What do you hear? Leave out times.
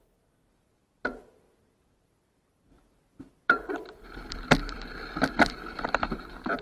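Mountain bike riding down a rough dirt forest trail: the bike and camera mount rattle and click sharply over bumps, over a steady mechanical buzz.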